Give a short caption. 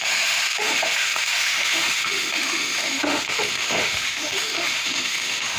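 Pork pieces sizzling in oil in a metal pan, a steady hiss that eases slightly over time.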